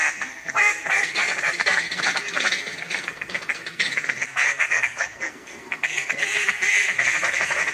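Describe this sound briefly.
Mallard duck call blown hard and fast.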